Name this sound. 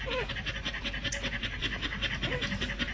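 dog panting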